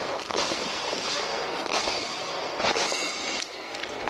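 Plastic packaging crinkling and rustling while a CAA Micro Roni pistol stabilizer is unwrapped and lifted out of its cardboard box, with a few sharp knocks from the hard plastic being handled.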